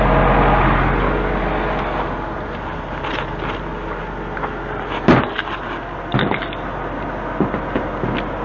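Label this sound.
truck crane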